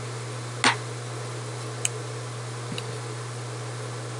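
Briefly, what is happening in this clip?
Computer mouse clicking.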